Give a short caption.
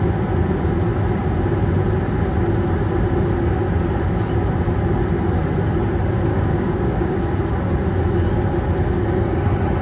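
Steady engine drone and airflow noise inside the cabin of an Airbus A321neo during its climb, heard from a window seat over the wing: an even rush with a few steady low hum tones, unchanging throughout.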